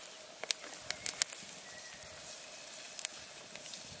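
Wood campfire crackling: a scatter of sharp pops and snaps, most of them in the first second and a half and another about three seconds in.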